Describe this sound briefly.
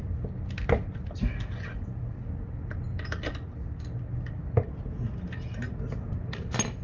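Scattered metal clicks and clinks from a socket ratchet and loose bolts being worked on the aluminium cylinder head of a Nissan VG33 V6.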